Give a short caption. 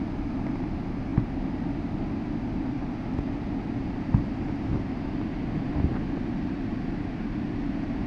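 Steady low rushing roar of a river and waterfall, unbroken throughout.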